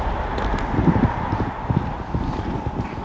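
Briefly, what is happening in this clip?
Footsteps of a person walking on paving slabs and brick paving, an uneven run of short knocks.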